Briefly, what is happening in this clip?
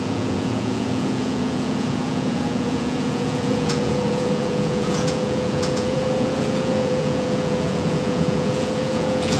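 Inside a moving ZiU-682G-012 trolleybus: a steady electrical hum over road and body noise.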